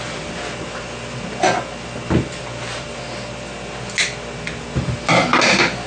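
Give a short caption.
Kitchen items being handled and set down on a counter: about half a dozen separate knocks and clinks.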